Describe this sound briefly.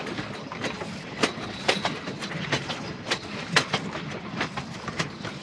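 Train cars rolling along the track: a steady rumble with frequent, irregular clicks and clanks from the wheels.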